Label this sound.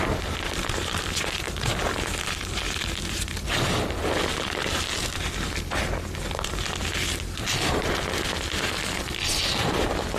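chalk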